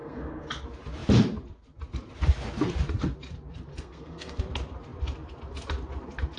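Small irregular clicks and taps of a screwdriver and wires against a plastic wall socket and its back box during electrical wiring, with one louder knock about a second in.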